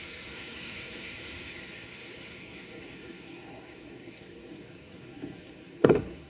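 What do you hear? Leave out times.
Water pouring from a stainless-steel electric kettle into a hot frying pan of stir-fried vegetables, a steady hiss that slowly fades.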